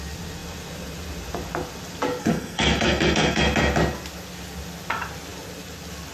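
Spatula knocking against a nonstick frying pan: a few single taps, then a quick run of about ten taps lasting about a second near the middle, and one last tap, over a steady sizzle of minced meat and onion frying.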